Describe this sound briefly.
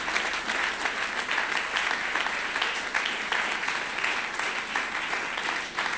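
Audience applauding, faint and steady.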